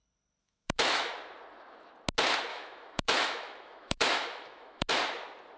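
Five unsuppressed shots from a PSA Dagger 9mm pistol firing 115-grain supersonic ammunition. The first comes about a second in, then the rest follow roughly a second apart. Each is a sharp, pretty darn loud crack with a long echoing tail that fades over about a second.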